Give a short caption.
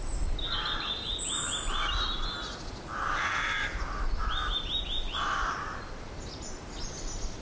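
A rookery.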